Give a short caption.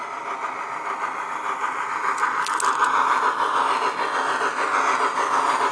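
Sound-equipped model B&O 0-10-0 steam locomotive running, the simulated steam locomotive sound from its TCS WOW Sound decoder playing through the model's onboard speaker.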